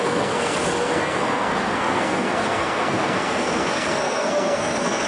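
Osaka Metro Midosuji Line electric train moving along the platform: a steady, loud rush of wheels on rail and running gear, with faint motor whines, one of them rising in pitch in the second half.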